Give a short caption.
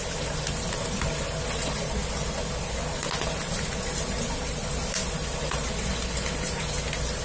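Scattered sharp plastic clicks and taps as a smartphone's back cover is pried off and the phone is handled, over a steady background hiss.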